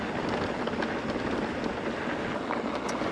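Mountain bike rolling downhill on a dirt and gravel trail: steady noise of the tyres on the loose surface mixed with wind on the microphone, with a couple of light clicks near the end.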